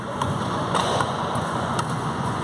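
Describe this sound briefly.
Steady, echoing gym noise with many irregular sharp taps and thuds: sneakers striking the court and basketballs bouncing on it.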